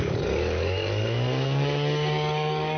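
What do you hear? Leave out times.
Mitsubishi TB20 two-stroke brush cutter engine just after being started.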